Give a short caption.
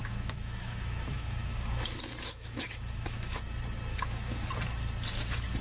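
Close-miked eating of chicken-and-rice vegetable soup: wet slurping and chewing off a metal spoon, with scattered clicks of the spoon in the ceramic mug. A steady low hum runs underneath.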